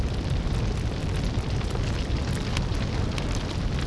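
Fire roaring in a steady low rumble, with scattered sharp crackles.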